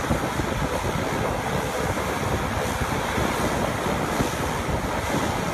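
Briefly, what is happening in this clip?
Single-engine floatplane's engine and propeller running steadily as it taxis on the water, mixed with heavy wind buffeting the microphone.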